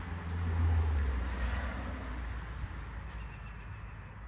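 Domestic cat meowing behind a glass door, muffled by the glass, over a low rumbling rush that peaks about a second in and then fades.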